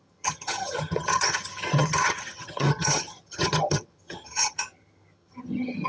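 Hands kneading dough in a stainless steel bowl: an irregular run of knocks and clinks against the steel, stopping about four and a half seconds in.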